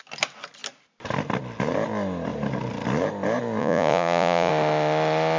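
A few clicks, then after a short pause an engine starts, is revved up and down several times, and about three-quarters of the way in is held at a steady speed.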